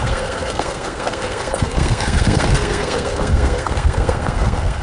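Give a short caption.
Electric dirt bike riding a trail: a steady motor whine whose pitch wavers with speed, over irregular low thumps and rumble.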